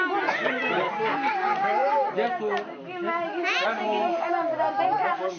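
Several voices talking over one another in lively group chatter.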